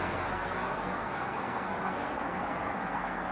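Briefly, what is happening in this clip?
Street traffic.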